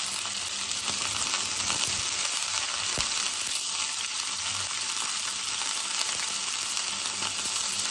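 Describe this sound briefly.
Raw boneless chicken cubes sizzling steadily in two to three spoonfuls of hot oil in a frying pan.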